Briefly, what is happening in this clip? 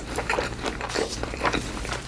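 Close-miked eating of fast food: steady chewing with crunchy bites and a dense stream of small mouth clicks and crackles.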